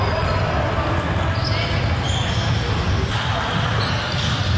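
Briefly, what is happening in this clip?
Basketballs bouncing on a hardwood gym floor, echoing in a large hall, over indistinct chatter.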